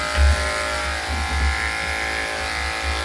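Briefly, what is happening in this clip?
Electric dog grooming clippers running with a steady, even buzz, with a few soft low thumps.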